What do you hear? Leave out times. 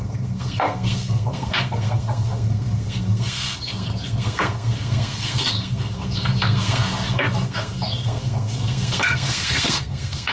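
A long wooden rolling pin rolling dough out on a large wooden board: a steady low rumble and rubbing, with irregular light knocks and taps of wood on wood.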